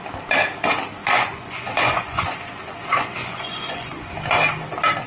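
Steel spoon stirring dried red chillies and coriander seeds in hot oil in a pan, clinking against the metal in about ten sharp, irregular knocks, over a faint sizzle of the spices frying.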